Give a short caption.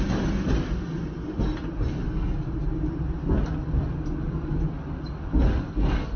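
Hong Kong double-decker electric tram running along street track, heard from its upper deck: a steady low rumble with irregular clacks and knocks of the wheels on the rails.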